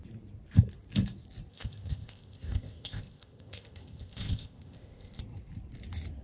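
Knife and fork on a china plate, clinking and scraping as stuffed chicken breast is cut and eaten, with a few sharper knocks about half a second in and again midway.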